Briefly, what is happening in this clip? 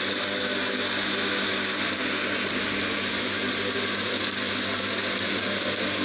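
Marinated pork steaks sizzling in a hot cast-iron grill pan: a steady hiss with fine crackling and the odd sharper pop, over a steady low hum.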